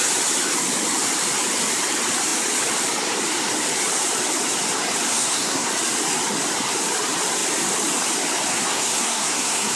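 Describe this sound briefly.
A river in flood pouring over a weir: a steady rush of churning whitewater.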